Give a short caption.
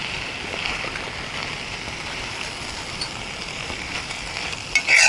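Leafy greens being stirred and mixed in a frying pan, with a faint steady sizzle underneath.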